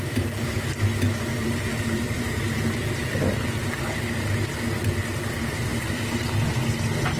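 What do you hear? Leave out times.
Raw chicken pieces sizzling in oil in a metal pot over sautéed garlic, onion and ginger, stirred now and then.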